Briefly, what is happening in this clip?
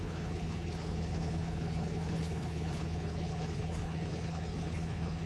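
Single-engine light airplane's engine and propeller running steadily in flight, a loud, even drone heard inside the cabin.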